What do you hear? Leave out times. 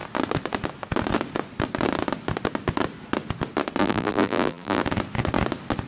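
Fireworks barrage.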